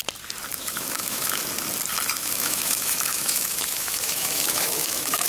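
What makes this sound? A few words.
frying eel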